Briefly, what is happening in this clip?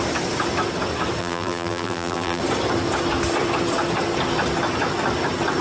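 Rotary bouillon cube press running.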